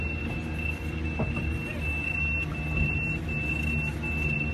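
Crawler crane's diesel engine running steadily, heard from inside the operator's cab, with a high thin tone over it that breaks off briefly about every two-thirds of a second.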